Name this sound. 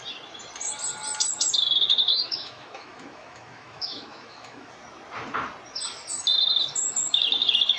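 bird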